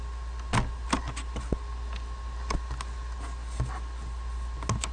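Several short, sharp clicks and knocks, irregularly spaced, over a steady low electrical hum. The sound cuts off abruptly near the end.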